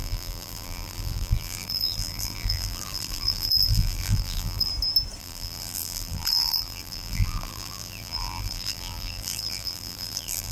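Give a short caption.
A herd of goats in a pasture.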